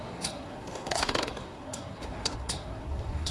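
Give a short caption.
Fillet knife working a flathead catfish fillet off the carcass on a plastic table: a scatter of small irregular clicks, taps and scrapes as the blade cuts and knocks against the fish and the table.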